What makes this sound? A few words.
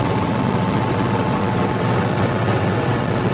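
tractor engine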